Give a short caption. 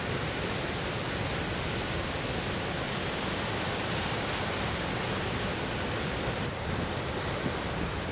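Heavy storm surf on Lake Superior during a winter storm.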